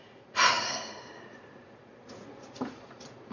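A woman's breathy sigh about half a second in, fading within a second. Two short, soft sounds follow near the end.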